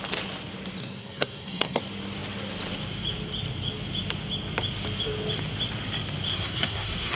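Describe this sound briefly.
Insects calling.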